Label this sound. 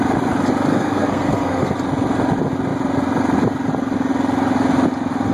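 ATV engine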